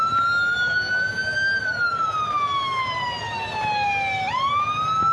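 Police car siren wailing loud and close. Its pitch climbs slowly, falls slowly over a few seconds, then jumps sharply back up near the end. A low rumble of street noise lies beneath.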